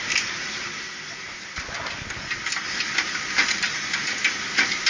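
Steady hiss in the background. From about two seconds in, a low thump is followed by a run of sharp metallic clicks and knocks: hand tools and hardware being handled in a chiller's electrical panel.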